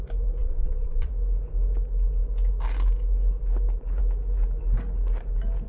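Close-up eating sounds of a man slurping and chewing instant noodles: wet mouth smacks and clicks, with a longer hissing slurp about three seconds in. A steady low hum runs underneath.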